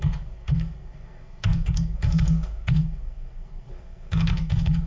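Computer keyboard being typed on in three short bursts of keystrokes with pauses between, as a command is entered.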